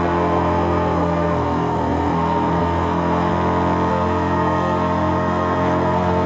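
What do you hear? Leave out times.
Paramotor engine and propeller running steadily in flight.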